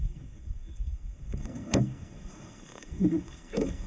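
Gear being handled in a plastic fishing kayak: low bumps and scrapes against the hull and net, with a sharp click about one and a half seconds in.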